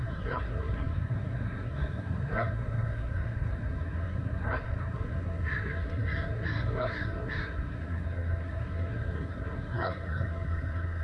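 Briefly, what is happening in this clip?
Geese honking on a pond.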